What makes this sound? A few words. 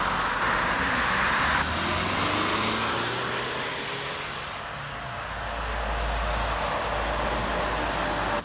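siren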